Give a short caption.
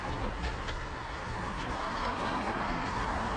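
Electric kick scooter rolling over brick paving and asphalt: a steady low rumble and rush of noise, with scattered small clicks and rattles.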